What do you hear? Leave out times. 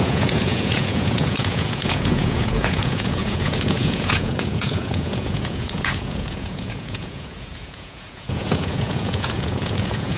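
Close-up paper sounds of sticker decorating in a journal: sticker paper crinkling and peeling, small clicks of metal tweezers placing stickers, and fingers rubbing them flat onto the page, with two brief pauses.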